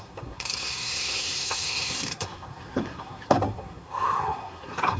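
Big-game trolling reel's drag paying out line in a steady high buzz for nearly two seconds as a fish takes line off it, followed by a few sharp knocks.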